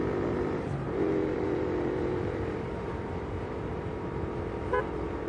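Motorcycle engine running at a steady cruise, with a brief dip in revs about half a second in, under road and wind noise. A short horn beep sounds about four and a half seconds in.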